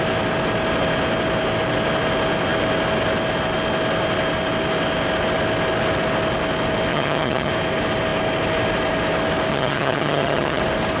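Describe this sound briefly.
Steady engine and rotor noise of a helicopter in flight, heard from inside the cabin: a constant loud rush with a steady whine over it.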